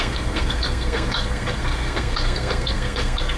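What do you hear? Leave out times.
Close-up chewing of crunchy raw vegetables: a run of small, irregular crunches.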